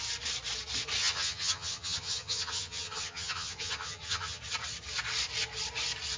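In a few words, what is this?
sandpaper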